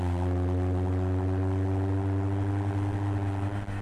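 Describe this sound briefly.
Exhaust note of a 2021 Mazda 3 Turbo's 2.5-litre turbocharged four-cylinder through a Corksport cat-back with a Vibrant resonator, on the move with a steady low drone.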